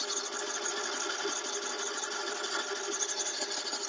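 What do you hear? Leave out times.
Sharpening stone on a toohr guided-angle knife sharpener, stroked back and forth along a chef's knife edge: a continuous scraping of stone on steel that swells and eases with the strokes.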